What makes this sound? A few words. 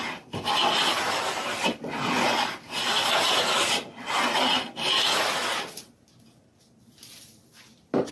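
molding plane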